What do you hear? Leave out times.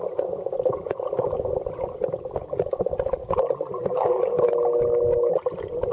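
Muffled underwater noise picked up by a camera held under the water.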